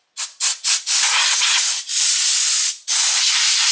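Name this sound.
compressed air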